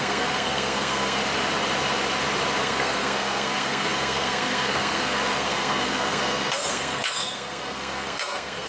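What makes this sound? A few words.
angle grinder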